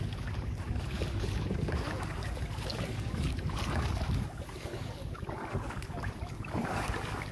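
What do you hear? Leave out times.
Kayak paddles dipping and splashing in calm sea water, with irregular drips and slaps.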